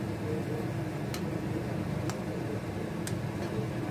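Metal spatula stirring gravy in a kadhai, with a few sharp clicks as it taps the pan, over a steady low rumble.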